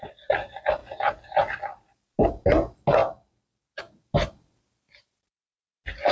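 A metal spoon stirring flour, eggs and oil in a plastic bowl for bread dough: a run of short scrapes and knocks against the bowl, with a pause of about a second and a half near the end.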